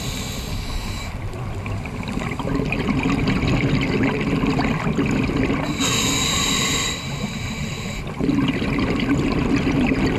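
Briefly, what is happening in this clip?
Scuba regulator breathing heard underwater: a hissing inhale with a thin whistle.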